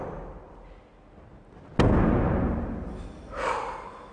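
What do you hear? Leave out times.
Large rawhide frame drum (shamanic drum) struck with a beater in slow, widely spaced single strokes.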